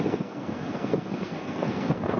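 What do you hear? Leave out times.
Wind rushing over the microphone of a moving motorcycle, mixed with the motorcycle's running and road noise.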